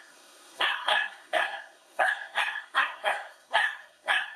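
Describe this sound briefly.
Lhasa Apso puppy barking at a moving robot vacuum.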